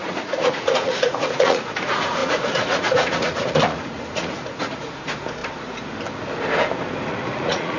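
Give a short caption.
Thick oil paint being dabbed and scrubbed onto a canvas in a quick run of short, scratchy strokes.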